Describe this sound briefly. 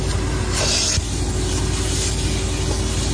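Carpet extractor running steadily as its clear upholstery tool is drawn across a cloth car seat, sucking up dirty water with a rasping rub. Several brief, louder hisses of spray come through.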